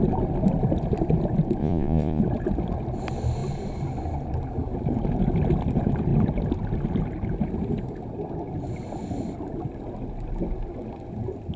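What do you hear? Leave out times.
Scuba diver breathing through a regulator underwater.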